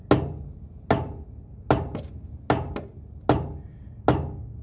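Heavy rubber mallet striking the end of a 4-inch ABS sewer pipe, six blows about one every 0.8 seconds, driving the pipe inside an old collapsing Orangeburg sewer line about a quarter inch per blow.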